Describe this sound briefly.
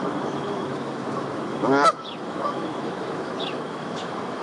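Canada geese honking off-camera.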